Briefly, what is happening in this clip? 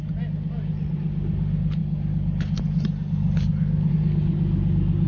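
Holden 202 straight-six engine idling steadily.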